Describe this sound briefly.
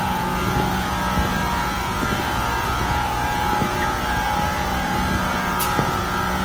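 Steady, faint electrical hum, with a few faint clicks.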